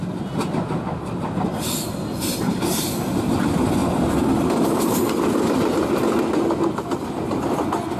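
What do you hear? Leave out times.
Bangladesh Railway diesel locomotive no. 2401 running light past at close range: engine rumble with wheels clicking over rail joints.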